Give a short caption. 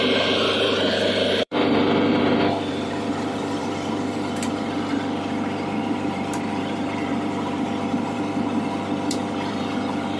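Steady drone of running machinery, engine-like, with a constant hum.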